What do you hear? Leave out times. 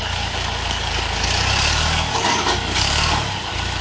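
A 68-horsepower John Deere diesel tractor engine running, its speed rising and falling several times.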